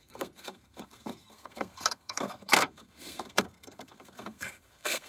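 Irregular clicks, knocks and scrapes of a replacement front camera being worked into the grille opening of a Mercedes GLK 250, with a sharper knock about halfway through and another near the end.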